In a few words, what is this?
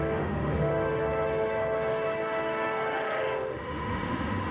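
freight train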